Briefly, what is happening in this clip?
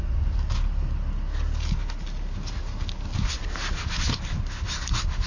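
A rag scrubbing the underside of a car's front end, wiped with isopropyl alcohol to clean off grease and dust.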